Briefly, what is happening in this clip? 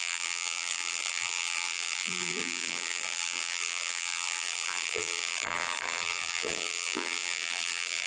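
Chicken and vegetables sizzling steadily in a hot stainless steel wok.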